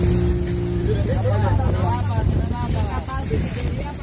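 Small boat's engine running steadily as the boat moves through the water, with a steady tone in the hum that drops out about a second in; voices talk over it.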